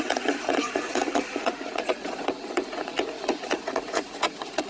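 Old cotton lining being pulled off the wooden inside of a travel chest, where it is stuck on with flour-and-water paste, giving a run of sharp, irregular crackles and ticks, about three or four a second.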